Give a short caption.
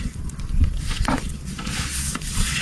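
Thin wooden rolling pin rolling and rubbing over floured flatbread dough on a wooden board, a soft swishing.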